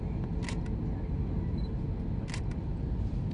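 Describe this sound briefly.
Cabin noise of an Airbus A321-231 on approach, heard from inside the cabin: a steady low rumble of its IAE V2500 engines and airflow.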